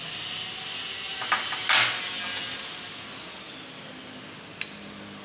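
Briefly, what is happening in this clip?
Steel spoon and glass bowls being handled while dry flour is spooned over okra: a soft rustling hiss.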